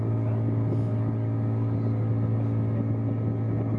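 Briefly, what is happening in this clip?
A wooden fishing boat's engine running steadily under way, a constant low drone, with water rushing along the hull.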